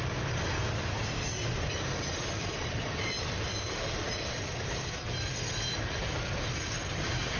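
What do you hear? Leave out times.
CSX double-stack intermodal freight train's well cars rolling past: a steady, heavy rumble of steel wheels on rail.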